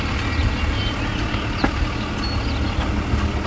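Steady low outdoor rumble with no clear source, broken by two sharp clicks, one about two seconds in and a louder one near the end.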